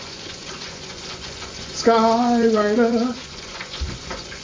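Chicken pieces frying in hot oil in a T-fal FR8000 electric deep fryer with its lid closed: a steady sizzle.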